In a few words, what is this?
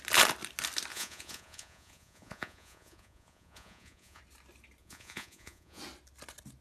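booster pack wrapper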